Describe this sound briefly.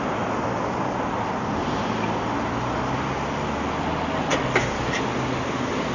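Steady hiss of road traffic in a residential street.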